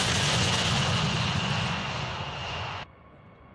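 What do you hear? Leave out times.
B-52 bombers' eight jet engines at takeoff power going past close by: loud jet noise with a high whine that falls in pitch as each aircraft passes. There are three passes.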